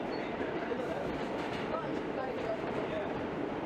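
Inside an R160A subway car running on the rails: steady, even wheel-and-track noise, with passengers' voices faintly under it.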